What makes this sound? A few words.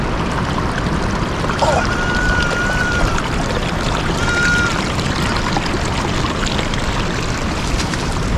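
livestock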